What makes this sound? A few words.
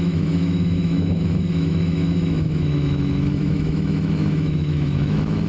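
drone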